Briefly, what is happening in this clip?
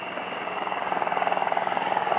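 Sikorsky UH-60 Black Hawk, a four-blade twin-engine helicopter, flying low and approaching.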